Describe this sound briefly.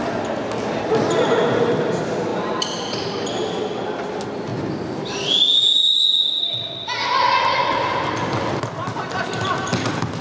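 A handball bouncing repeatedly on a wooden sports-hall floor amid voices calling out across the hall.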